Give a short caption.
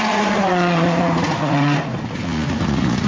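A run of 2.0-litre turbocharged four-cylinder World Rally Cars, among them a Peugeot 307 WRC and a Ford Escort WRC, driven hard past one after another at stage speed, their engines rising and falling in pitch through gear changes and lifts.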